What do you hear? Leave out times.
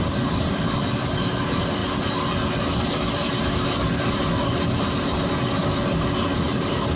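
SK-5 Niva combine harvester with a straw chopper working in standing grain: its engine and threshing machinery run steadily with a strong hiss. It grows louder as the combine draws closer.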